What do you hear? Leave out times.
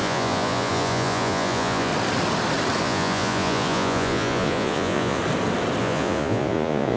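Fast stream water rushing over rocks, a steady, even rush.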